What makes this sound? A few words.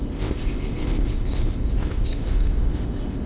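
footsteps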